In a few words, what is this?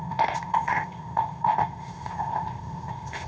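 handling noise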